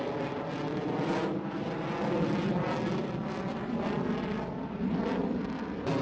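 Jet noise from an F-22 Raptor's twin Pratt & Whitney F119 turbofan engines as the fighter flies past: a continuous loud rushing rumble, with a sudden jump in loudness about six seconds in.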